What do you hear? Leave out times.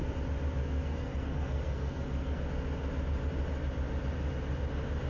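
Motor yacht's engines running steadily under way, a deep drone mixed with the rush of the wake and spray along the hull.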